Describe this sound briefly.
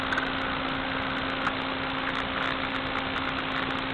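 Steady hiss with a low electrical hum from an analog FPV video link's audio channel.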